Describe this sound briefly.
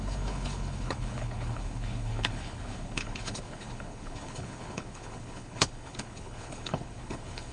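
Origami paper rustling and crackling as it is folded and creased by hand.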